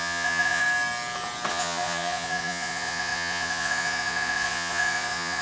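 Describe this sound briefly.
Electric hair clippers running with a steady buzzing hum as they cut short hair, partly worked over a comb.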